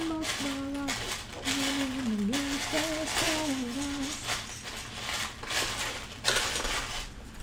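A man humming a tune in long, gliding notes for about four seconds. Loose plastic LEGO bricks rattle and clatter as pieces are sorted in a tub.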